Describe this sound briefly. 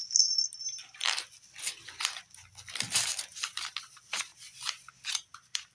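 Tissue paper and paper packaging rustling and crinkling as kit items are handled and unwrapped, in uneven bursts with short pauses.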